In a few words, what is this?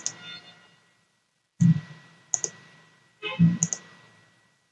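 computer mouse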